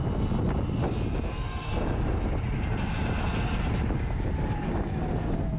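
Wind rushing over the microphone of a Sur-Ron electric dirt bike as it rides along. A faint whine slowly falls in pitch in the second half.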